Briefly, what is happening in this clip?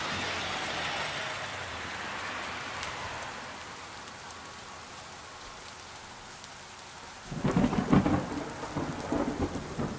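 Steady rain and the hiss of tyres on a wet road, heard from inside a moving bus, swelling and fading several times.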